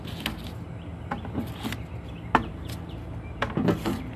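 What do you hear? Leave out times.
Folded paper slips handled with scattered light taps and clicks.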